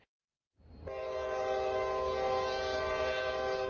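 A train's horn sounding one long steady chord of several tones over a low rumble, starting about a second in after a moment of silence.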